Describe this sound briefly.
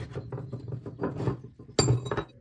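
Handling clatter: a heavy demolition hammer and its steel chisels lifted out of a hard plastic carry case and put down on a wooden table. There are several sharp knocks and rattles.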